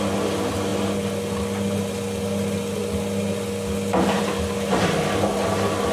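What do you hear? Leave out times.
Logik L612WM13 front-loading washing machine on its Eco Wash programme, the drum motor humming steadily as the drum tumbles the laundry.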